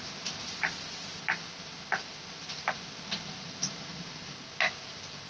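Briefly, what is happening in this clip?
Kitchen knife slicing sausage into rounds on a wooden cutting board.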